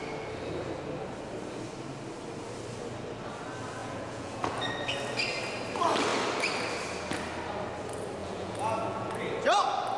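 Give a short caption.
Table tennis ball ticking and bouncing on the table and paddles in a large hall.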